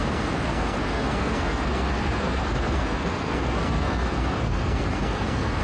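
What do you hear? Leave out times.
Rushing floodwater: a swollen stream running fast with a loud, steady rushing noise.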